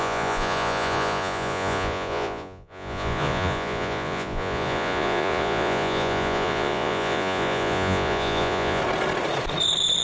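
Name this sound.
lathe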